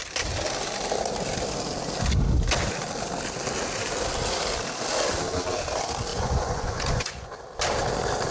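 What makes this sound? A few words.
skateboard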